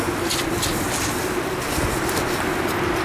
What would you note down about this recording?
This is the sound of Brian Knowles's one year old ewes. The field is wet and very close to a main road; you can hear the traffic travelling by very close and at high speed. Brian also explains what a hogg hole is, i.e. a special hole created in a wall which sheep can use to move between fields.